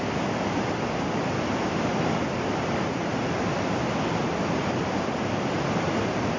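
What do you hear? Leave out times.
Steady rush of a fast river's whitewater, with no change in loudness and no distinct events.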